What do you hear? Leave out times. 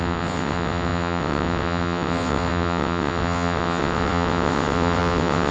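Passenger train hauled by an EP07 electric locomotive approaching, its running noise a steady even rush that slowly grows louder.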